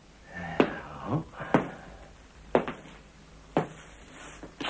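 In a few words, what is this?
footsteps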